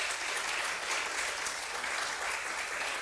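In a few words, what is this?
audience applause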